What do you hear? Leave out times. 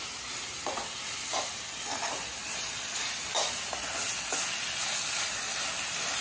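Chopped onions sizzling in oil in a metal kadhai, stirred with a steel spoon that scrapes and clicks against the pan every so often.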